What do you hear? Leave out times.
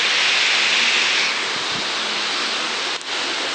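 Waterfall pouring into a rock cave.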